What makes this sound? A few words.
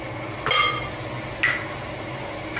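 dishware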